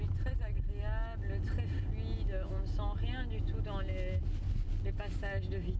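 Steady low rumble of road and drivetrain noise inside the cabin of a moving Mercedes E 300 de plug-in diesel hybrid saloon, with people talking over it.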